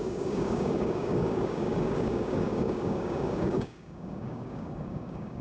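Gas forge being lit: the burner catches suddenly and runs with a loud, deep rushing noise, then drops abruptly to a quieter steady rush about four seconds in.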